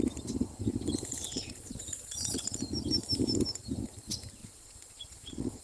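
Irregular rustling and muffled thumps from moving through tall grass on a ditch bank, with wind buffeting the microphone; it quietens for a moment near the end. A short series of faint high chirps about halfway through.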